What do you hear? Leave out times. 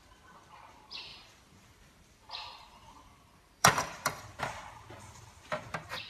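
Metal ladle knocking against an aluminium cooking pot.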